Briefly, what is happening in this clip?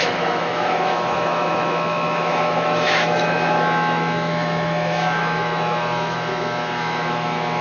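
Electric hair clippers buzzing steadily as they cut a boy's hair.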